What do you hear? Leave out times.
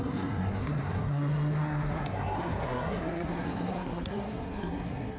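City street traffic.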